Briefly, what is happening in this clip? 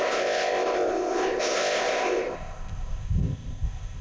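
Steam locomotive whistles blowing.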